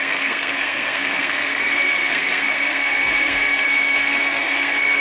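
Electric blender with a small dry-grinding jar running steadily, grinding roasted coffee beans: a loud motor with a high, steady whine. It is being run longer because the grind is still too coarse for tubruk coffee.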